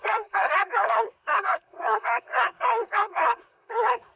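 A dog barking rapidly and repeatedly, about four short barks a second, each bark rising then falling in pitch.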